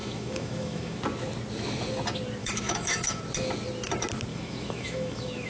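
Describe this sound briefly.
9/16 steel wrench clinking against the hitch's adjusting bolts as they are snugged up, metal on metal.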